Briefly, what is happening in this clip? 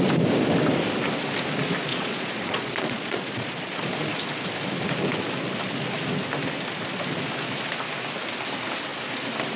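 Heavy rainstorm with large raindrops: steady rain dotted with sharp ticks of single drops.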